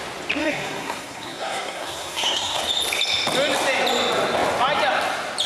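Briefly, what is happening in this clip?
Floorball game in a reverberant sports hall: players and onlookers calling out throughout, with frequent clacks and knocks of plastic sticks and ball and footfalls on the hall floor.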